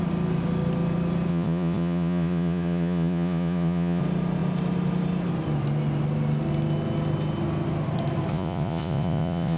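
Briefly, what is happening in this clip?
Detroit Diesel 6V92TA two-stroke V6 diesel of a 1994 New Flyer D40 bus, heard from inside the cabin, pulling away and accelerating.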